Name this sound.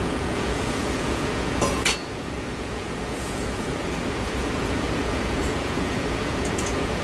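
light fixture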